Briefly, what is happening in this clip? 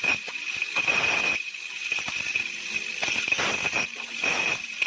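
Automatic drilling, tapping and milling machine running while cutting metal: a steady high whine with irregular bursts of harsh noise.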